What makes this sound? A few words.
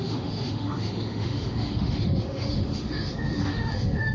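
chicken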